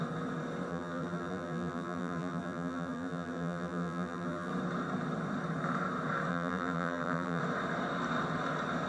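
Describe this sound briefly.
HO-scale model freight train rolling steadily past on the track.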